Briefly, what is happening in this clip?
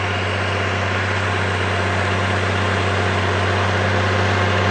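Belarus MTZ 1221.5 tractor's six-cylinder diesel engine running steadily under load as it pulls a subsoiler through the soil, growing louder as the tractor approaches.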